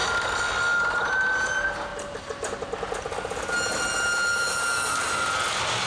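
Factory material-transport vehicle running with a steady high-pitched whine over a rattling noise. The whine holds for about two seconds, drops out, and comes back for another two seconds partway through.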